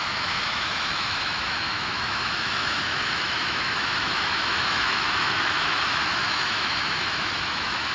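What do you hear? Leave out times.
Aerojet Rocketdyne RS-25 liquid hydrogen–liquid oxygen rocket engine firing continuously in a static hot-fire test: a steady, unbroken rushing noise with a deep rumble, swelling slightly now and then.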